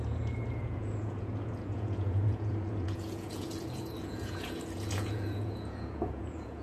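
Water poured from a steel tumbler into a kadai of thick curry, splashing into the gravy about halfway through, after a wooden spatula stirs the pot. A steady low hum sounds under it.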